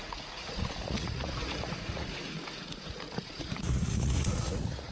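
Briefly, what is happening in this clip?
Riding noise from a mountain bike descending a dirt trail: wind buffeting the rider's camera microphone over the rolling of the tyres, with scattered short knocks and rattles from the bike.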